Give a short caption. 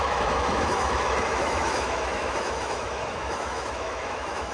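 Double-deck Transilien commuter train of VB 2N coaches passing through the station.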